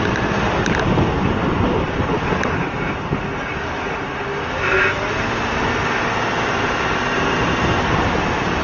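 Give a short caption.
Four-wheel drive's engine running steadily as it drives over soft, rutted beach sand, with scattered sharp knocks and rattles.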